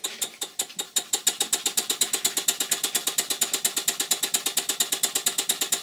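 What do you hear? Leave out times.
Stuart 5A model steam engine running on compressed air, making a regular clicking beat once per stroke.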